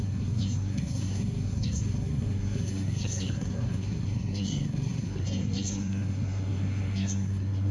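Petrol lawn mower engine running steadily as an even low hum, with a small bird's short, high, downward-sweeping call repeating about once a second.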